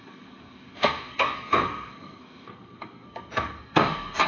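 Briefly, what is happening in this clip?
Hammer driving a chisel between an aluminium Ford F-150 bedside skin and the inner box panel to split them apart: sharp blows in quick runs of a few strikes, with short pauses between runs.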